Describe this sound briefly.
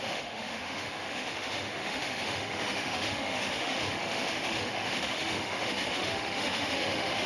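An Indian Railways express train hauled by an electric locomotive passes close by at speed. Its coaches make a steady loud rumble over a bridge, and the wheels clatter over the rail joints.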